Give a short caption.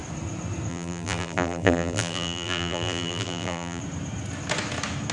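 Handling noises.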